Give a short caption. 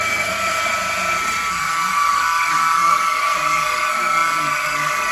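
Milling machine spindle running with an end mill cutting a carbon-fibre block: a steady whine made of several held tones.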